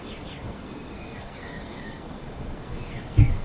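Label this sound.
turkey call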